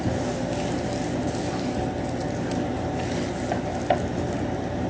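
Hands squishing and kneading a wet rice stuffing and pressing it into hollowed vegetables for mahshi, with a few soft clicks over a steady low hum.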